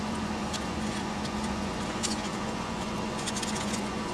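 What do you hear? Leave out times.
Scattered small clicks and taps of hands handling wires, connectors and the aluminium case while an amplifier board is fitted into a project box, over a steady low hum.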